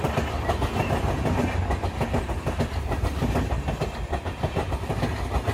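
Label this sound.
train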